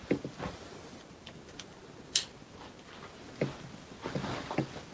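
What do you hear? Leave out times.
Footsteps on the rocky floor of a lava tube cave.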